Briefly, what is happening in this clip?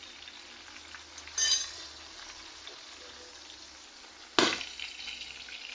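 Hot oil sizzling steadily around potato fries and chicken nuggets frying in a pan.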